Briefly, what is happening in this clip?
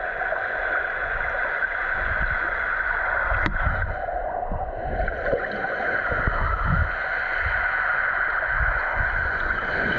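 Underwater sound picked up by a camera in a waterproof housing: a steady, muffled water noise with a constant hum and uneven low rumbles and gurgles as the camera moves through the water.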